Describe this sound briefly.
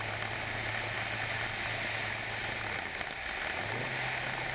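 Kawasaki Concours 14's inline-four engine running steadily at cruising speed, heard with wind rush from riding.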